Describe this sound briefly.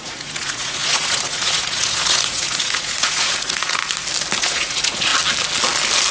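Clear plastic stretch wrap crinkling and crackling as fingers pick at it and peel it off a cardboard parcel.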